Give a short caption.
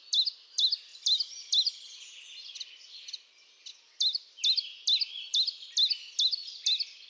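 Songbirds singing.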